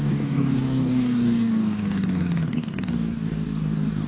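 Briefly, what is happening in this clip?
Benelli TNT 600i's inline-four engine under way in traffic, its pitch climbing as it accelerates through the gears and dropping back again and again, with a few quick throttle blips.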